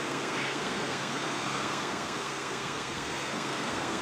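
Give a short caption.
Ocean surf washing on a beach: a steady rush of water that slowly swells and eases.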